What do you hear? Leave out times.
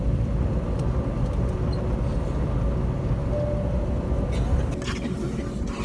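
Airliner cabin noise while taxiing.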